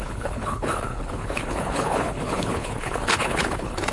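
Car driving on a snowy road: a steady rush of road and wind noise, with a few brief knocks.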